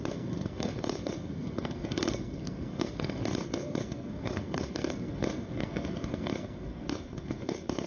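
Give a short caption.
Fireworks display.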